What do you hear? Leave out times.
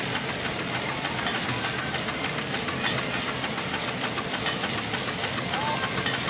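Steam traction engine running steadily, a dense mechanical clatter with many small knocks.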